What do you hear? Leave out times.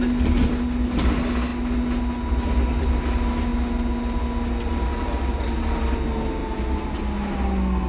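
Cabin of an SOR NS 12 electric bus under way: the electric drive's steady whine over low road rumble.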